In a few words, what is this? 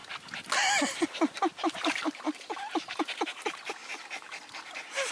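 dog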